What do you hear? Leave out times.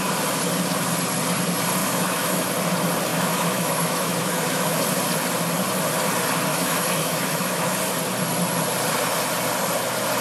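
RAF helicopter sitting on the ground with its engines and rotors running: a loud, steady noise with a thin constant high whine over it.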